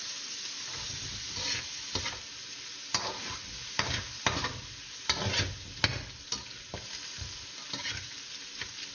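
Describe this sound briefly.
Diced vegetables (peas, carrots, green onion) sizzling in a hot stainless steel pan, with a metal spatula scraping and clicking against the pan as they are stirred, irregularly.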